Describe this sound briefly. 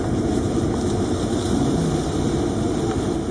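Motor vehicle engines running steadily, heard from inside a car.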